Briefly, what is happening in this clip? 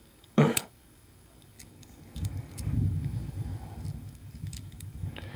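Small plastic toy robot parts, Transformers Micromaster figures, clicking and snapping as they are twisted and fitted together by hand.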